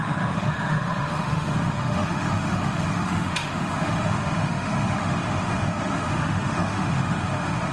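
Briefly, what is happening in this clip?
Gas-fired glory hole and furnace burners with their blowers running at a steady, loud, even level, a couple of light clicks over it.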